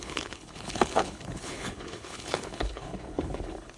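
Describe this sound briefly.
Reformed gym chalk crushed and crumbled between bare fingers in a tray of chalk powder: dry crunching.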